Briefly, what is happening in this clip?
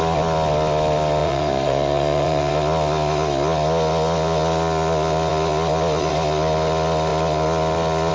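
Kawasaki KLX300R dirt bike's single-cylinder four-stroke engine running while ridden, its pitch rising and falling with the throttle.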